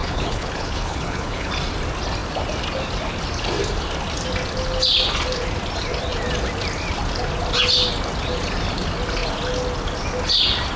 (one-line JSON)
{"title": "Balkon, Mittergasse, Aich, Österreich - Balkonaufnahme morgens", "date": "2020-04-30 08:24:00", "description": "Ortsrandlage, Vögel, Wasser, Straße: B320, Solar-Wühltiervertreiber, H1n Zoom Handy Recorder, XY", "latitude": "47.42", "longitude": "13.82", "altitude": "703", "timezone": "Europe/Vienna"}